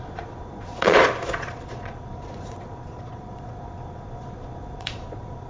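Kitchen handling sounds while a plastic bowl on a scale is filled with shredded vegetables: one sharp knock about half a second in with a short rustle after it, then a light click near the end, over quiet room tone.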